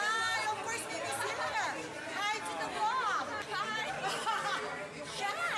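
People chatting, several voices overlapping in a large, echoing church hall.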